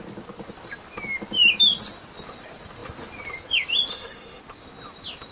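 A songbird calling twice, each time a short phrase of quick sweeping chirps, about two seconds apart. A faint, steady insect trill runs underneath.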